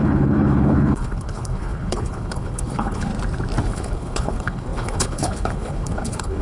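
A steady low mechanical drone cuts off abruptly about half a second in. It is followed by scattered light clicks and metallic clinks from a pilot's flight helmet and harness fittings as the helmet is pulled on and adjusted.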